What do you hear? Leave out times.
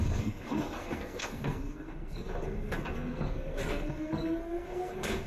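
Seibu 2000 series electric train pulling away.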